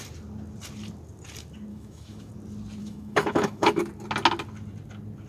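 Rubber feed buckets being handled, with a quick run of rattling clicks and knocks about three seconds in that lasts about a second, amid faint scattered rustles and a faint steady low hum.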